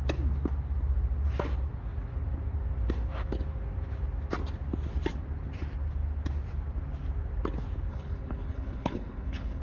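Tennis ball being struck by rackets and bouncing on the court during a singles rally: a string of sharp pops about a second apart, the loudest about a second in and near the end, over a low steady rumble.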